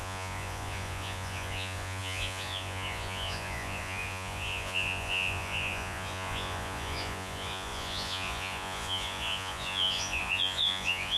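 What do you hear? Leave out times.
Small birds chirping and trilling on and off over a steady low rumble.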